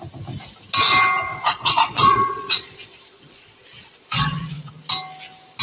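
Spatula striking a cast iron wok during stir-frying: about seven sharp metallic clanks, each ringing briefly, at irregular intervals with short gaps between.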